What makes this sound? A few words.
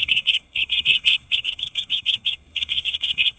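bird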